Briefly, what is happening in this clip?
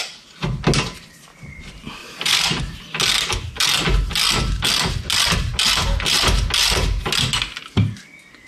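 Ratchet wrench clicking as a nut on a tie rod end is worked loose: a few single clicks.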